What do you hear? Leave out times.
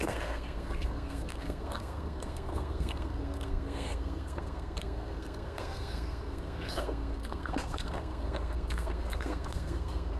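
Close-miked eating: fingers squishing rice into chicken gravy, and wet chewing and mouth smacks as scattered clicks over a steady low hum.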